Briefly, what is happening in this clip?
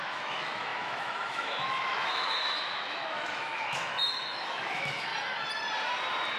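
Indoor volleyball rally sounds echoing in a large hall: the ball being struck and bounced on the court, short sneaker squeaks on the floor, and a steady babble of voices from players and spectators.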